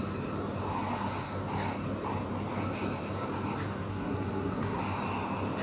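Pencil scratching faintly on paper as lines are drawn, in a run of short strokes with a pause before a last stroke near the end.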